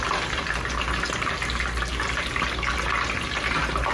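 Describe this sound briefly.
Skin-on chicken thighs and drumsticks deep-frying in a stockpot of peanut oil at 350 °F, a steady dense sizzle and bubbling.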